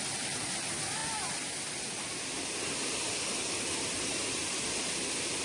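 Steady rushing of a waterfall and stream, an even wash of water noise.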